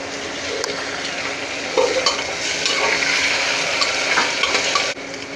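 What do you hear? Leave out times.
Chopped tomatoes and green chillies sizzling in hot oil with fried onions in a pressure cooker, stirred with a metal slotted spoon that clinks against the pot now and then.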